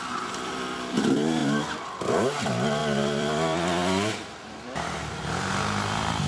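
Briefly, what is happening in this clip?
Off-road dirt bike engines revving hard as riders pass close by. The engine pitch rises and falls with the throttle, and the sound changes abruptly a couple of times as one bike gives way to another.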